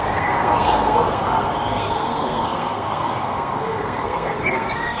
church bell at 8pm, village sounds
(Sony PCM D50)
Beselich, Deutschland, 3 July 2015, 20:05